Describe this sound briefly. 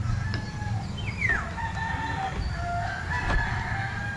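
A rooster crowing: a falling note.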